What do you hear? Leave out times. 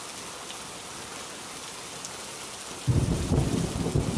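Heavy rain falling steadily.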